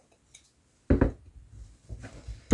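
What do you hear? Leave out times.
Small, scattered clicks, scrapes and knocks of a hand carving tool cutting into wood.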